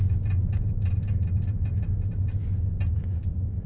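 Car rolling slowly along a road, heard from inside through the open side window: a steady low rumble of engine and tyres. Over it runs a quick patter of faint, sharp ticks, about five a second, thinning out near the end.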